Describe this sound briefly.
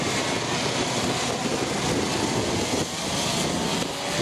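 Racing kart engines running on a circuit during qualifying laps, a steady loud engine noise that rises and falls a little as the karts pass.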